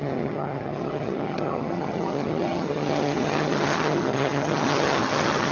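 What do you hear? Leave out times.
Methanol-fuelled sprint car engines running as the cars circle the dirt oval.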